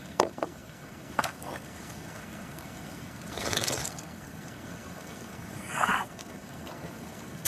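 Steady wind-like outdoor hiss, with a few light clicks of small ceramic cups and a teapot handled on a table, and a sip from a small cup about three and a half seconds in.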